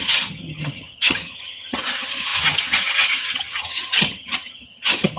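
A hoe scraping and chopping through a dry sand-and-cement mix on the ground, mixing it by hand, with a few sharp knocks of the blade.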